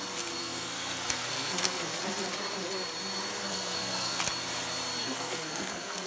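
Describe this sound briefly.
Bissell bagless upright vacuum cleaner running on a thick shag rug: a steady motor hum with a high whine, its lower pitch wavering as it is pushed back and forth. A few sharp clicks of crunchy debris are sucked up along the way.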